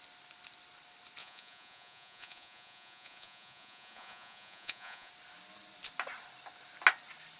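Light, scattered clicks and taps of small electric motor parts being handled and fitted together, as the field-coil housing is slid back over the armature; a few sharper clicks come near the end.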